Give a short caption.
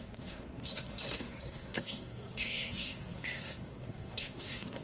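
A small mouse scurrying and climbing over dry leaves, moss and the terrarium wall: short, irregular scratching and rustling of its claws.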